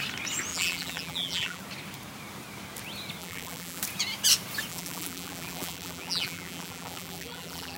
Soundscapes > Nature
Moorland Park, Cardiff - Birds Chatter and Sing
Birds chatter and sing in the brambles in Moorland Park, Splott, Cardiff. January.